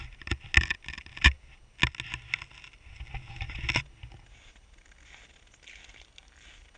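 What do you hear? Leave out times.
Handling noise on an action camera.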